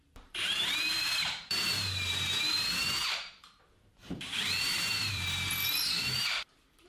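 Cordless drill boring into the wall, run twice for a few seconds each. The motor whine climbs as it spins up and wavers in pitch as the bit bites.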